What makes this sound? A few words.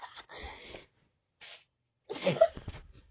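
aerosol can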